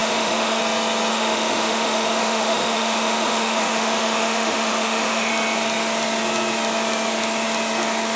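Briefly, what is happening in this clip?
Ketterer KM 120 vertical machining center with its spindle running at several thousand rpm: a steady motor whir with a low hum and several steady whining tones.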